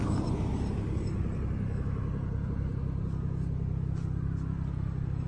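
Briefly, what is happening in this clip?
A 2019 BMW 440i Gran Coupe's B58 turbocharged inline-six idling steadily.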